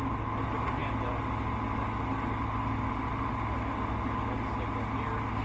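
Light aircraft's piston engine and propeller running steadily, heard from inside the cockpit as a constant drone.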